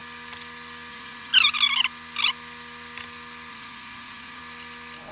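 Plastic squeeze bottle of wood glue giving a brief wavering squeak as glue is squeezed out along a wooden part, from about one to two seconds in, over a steady electrical hum.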